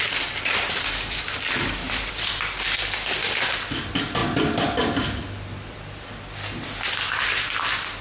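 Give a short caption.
Paper crinkling and tearing in irregular runs as a taped-on paper stencil is peeled off a router-carved walnut board.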